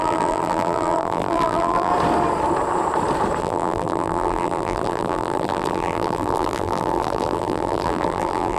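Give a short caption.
Magicycle 52-volt, 750-watt fat-tire e-bike under way on a bumpy dirt trail: a steady whine from the motor and knobby tires over rolling rumble, with short knocks as it hits bumps.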